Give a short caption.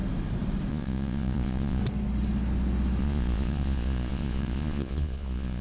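Bus engine and road noise heard from inside the cabin while driving: a steady low rumble.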